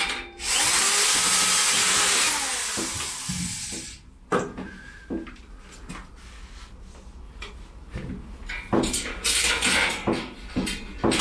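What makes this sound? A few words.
power drill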